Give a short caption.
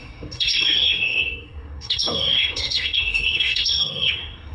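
Caged small songbirds of the kind Vietnamese keepers call sâu đầu đỏ, singing against each other in a contest.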